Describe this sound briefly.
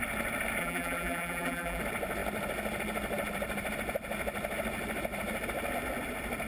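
Underwater sound of a yacht's engine and its 16-inch folding propeller turning.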